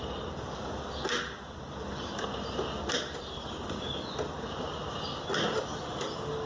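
Three short, sharp clicks or knocks about two seconds apart over a faint steady background: parts and hand tools being handled while working in a car's engine bay.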